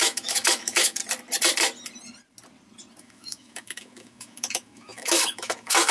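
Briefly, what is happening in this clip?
Makita DTD155 cordless impact driver hammering as it drives screws.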